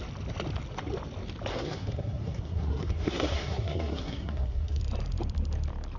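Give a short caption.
A boat moving on the water.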